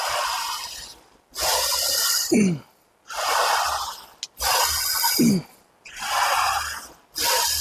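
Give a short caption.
A man breathing hard through squat reps on a Smith machine: quick forceful breaths.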